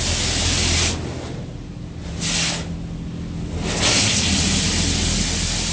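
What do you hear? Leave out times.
High-pressure water jets of a touchless automatic car wash blasting the outside of a cargo van, heard from inside its bare sheet-metal body as a loud steady hiss. The spray fades away and returns several times, over a steady low hum.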